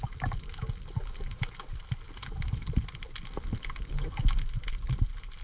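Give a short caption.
Water gurgling and sloshing around a camera in the sea during a snorkel dive, with a low rumble and many scattered clicks and crackles.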